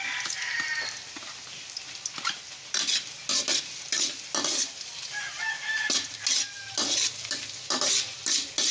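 Minced garlic sizzling in hot oil in a metal wok while a stirring utensil scrapes and knocks against the pan. From about two and a half seconds in, the sharp scrapes come about twice a second over the steady sizzle.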